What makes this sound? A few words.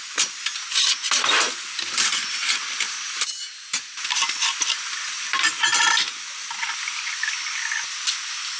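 camping stove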